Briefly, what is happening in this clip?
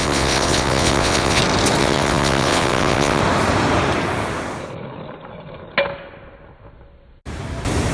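Ocean surf with wind buffeting the microphone.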